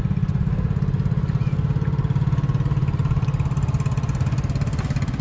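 Outrigger boat's small engine running steadily with a rapid, even throb.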